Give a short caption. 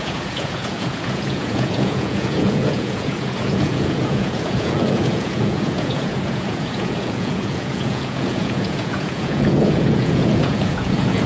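Steady rain falling, with several low rolls of thunder rumbling through it.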